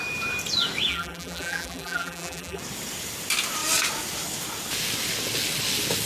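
Birds calling: a short steady whistle, then quick falling chirps in the first two seconds. Two sharp clacks about half a second apart come a little past the middle, and a steady high hiss starts near the end.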